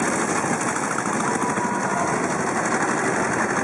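Veteran motorcycle engines running at the starting line, a steady, rapid, even beat with no break.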